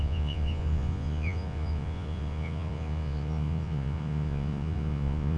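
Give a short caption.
Osprey calling.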